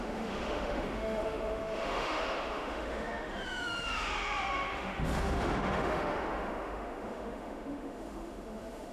Aalst, België - Aalst station
An unpleasant atmosphere in the waiting room, with a lot of reverberation. Then on the platforms, two trains pass, one to Jette and the other towards Gent. At the end of the recording, the door closes again and ends this sound.
Aalst, Belgium, 23 February 2019